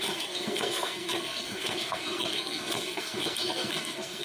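Kitchen knife slicing on a wooden cutting board, the blade knocking on the board about twice a second.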